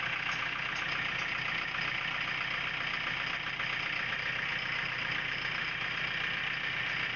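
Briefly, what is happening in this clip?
JCB 3DX backhoe loader's diesel engine idling steadily, shortly after being started.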